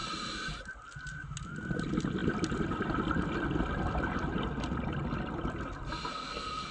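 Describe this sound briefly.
Scuba diver breathing through a regulator underwater.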